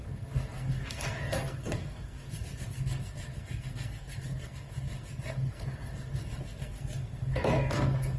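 Kitchen knife scraping the crust off a bread roll and cutting it into chunks on a wooden cutting board: faint rasping strokes, with a louder one near the end.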